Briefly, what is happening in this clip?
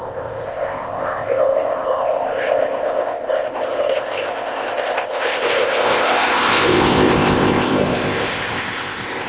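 Dassault Rafale fighter jet's engines at display power as the jet manoeuvres overhead.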